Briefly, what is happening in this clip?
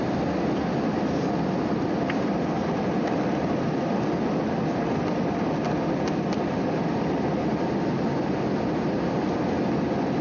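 Steady, loud cabin noise of an Airbus A320 jet airliner in flight: the rush of the engines and airflow heard from a window seat over the wing.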